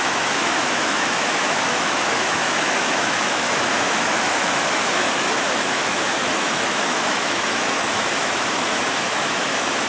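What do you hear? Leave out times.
Water pouring over a river weir, the Pulteney Weir on the River Avon, in a steady, unbroken rush.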